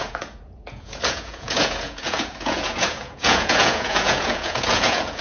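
Packaging rustling and crinkling as grocery items are handled, a dense run of irregular crackles and clicks.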